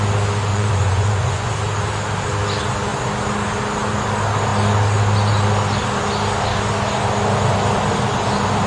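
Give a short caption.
A car passing on a residential street.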